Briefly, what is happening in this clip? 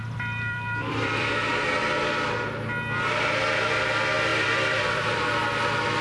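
Steam whistle of a 2-8-0 steam locomotive blowing three long blasts over a bell ringing steadily.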